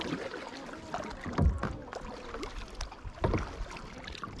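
Kayak paddling on a calm river: paddle blades dipping in and lifting out of the water with drips and small splashes, with two stronger strokes about a second and a half and three and a half seconds in.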